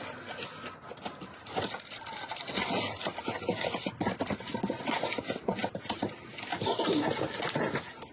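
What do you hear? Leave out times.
Packaging being handled while unboxing: wrapping rustling, crinkling and tearing, with scattered clicks and knocks of items and a cardboard box.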